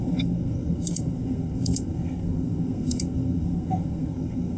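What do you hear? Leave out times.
Computer mouse clicking, about twenty separate clicks, some in quick pairs.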